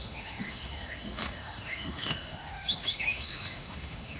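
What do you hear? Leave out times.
An ox grazing close by, tearing and cropping grass in a string of short, irregular clicking pulls, with birds chirping in the background.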